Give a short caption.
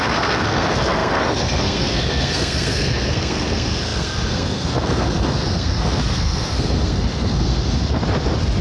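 Wind buffeting a phone's microphone on a moving motorcycle, over a steady rumble of engine and road noise.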